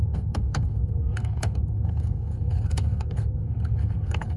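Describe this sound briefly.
Sharp plastic clicks and taps as fingers work a Toyota Tercel's underhood fuse box, pushing the main fuse block down out through the bottom of the box, over a steady low hum.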